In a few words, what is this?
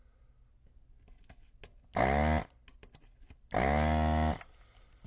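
desoldering gun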